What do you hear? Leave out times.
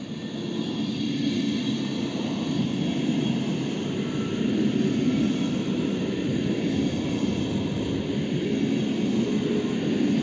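ESh2 Stadler KISS double-deck electric train approaching and passing close by.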